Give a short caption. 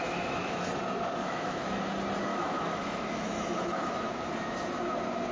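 Taipei Metro C301 electric multiple unit accelerating away from the platform. Its GTO-VVVF traction inverter whines in several steady tones over the rumble of the wheels, slowly fading as it draws off.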